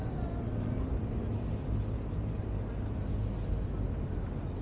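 Wind rushing over a moving camera's microphone while riding, a steady low rumble with no distinct events.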